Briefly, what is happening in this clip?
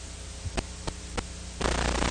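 Noise of an old recording.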